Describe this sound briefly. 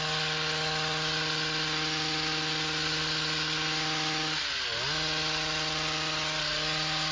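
Gas hedge trimmer's small two-stroke engine running at high revs, its pitch dipping briefly and climbing back up several times as the throttle is eased off and squeezed again.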